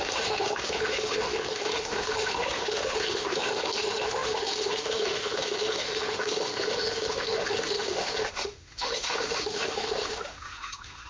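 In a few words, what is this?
water tap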